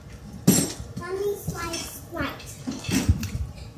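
A plastic water bottle being handled, with a sharp crinkle just under a second in, and faint voice sounds, including a child's voice in the background.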